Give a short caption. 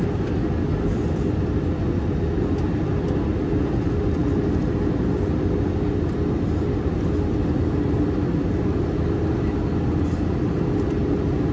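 Steady cabin noise of an Airbus A321-231 in descent: the constant low drone of its IAE V2500 engines and rushing airflow, with a faint hum in it.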